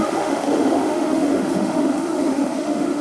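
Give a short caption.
Fendt tractor's diesel engine running.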